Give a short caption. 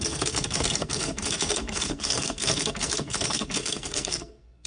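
Torpedo 18B manual typewriter typed fast with its carriage off, a rapid metal clatter of typebars, broken by a few short pauses. With no platen or paper behind it, each type slug smacks straight into the metal type guide.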